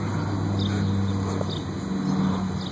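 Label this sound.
engine, dog chewing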